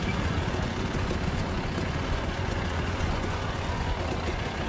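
KTM enduro dirt bike engine running steadily at low revs while riding over a rocky trail.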